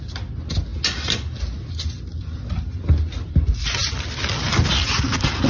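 Engine oil dribbling from the drain-plug hole into a plastic drain bucket, heard as irregular drips and taps. About three and a half seconds in, a louder rustling begins as an absorbent puppy pad is handled right at the microphone.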